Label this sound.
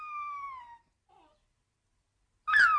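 dog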